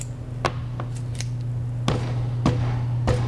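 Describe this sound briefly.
Claw hammer striking a dry-ice-chilled hot dog on a plastic board.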